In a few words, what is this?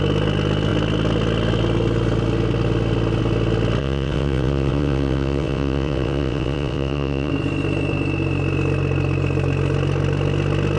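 RC toy tractor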